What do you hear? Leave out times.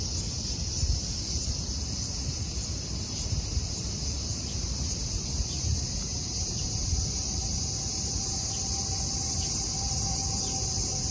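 A steady, high-pitched chorus of insects chirring in the grass, with a low rumble underneath.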